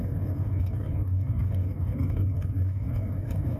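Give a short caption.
Steady low rumble of city traffic and road noise, picked up by a GoPro Hero 2 mounted on a bicycle's seat post.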